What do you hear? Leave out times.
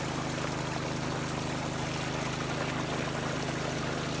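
Water running and trickling over a stream weir.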